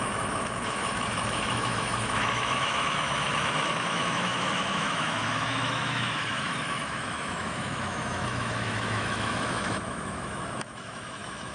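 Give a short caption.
Diesel engine of a medium-duty flatbed truck running continuously, an International VT365 6.0 L V8.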